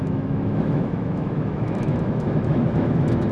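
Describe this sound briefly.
Turbofan jet engine of a U-2S.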